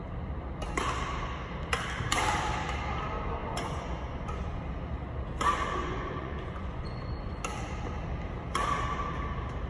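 Badminton rackets hitting a shuttlecock in a rally: a sharp ping every one to two seconds, each ringing out in the echo of a large sports hall.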